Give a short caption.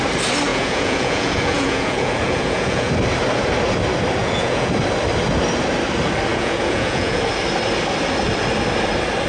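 Intermodal freight train of container flat wagons rolling steadily past: a continuous rumble of wheels on rail with repeated clicks over rail joints.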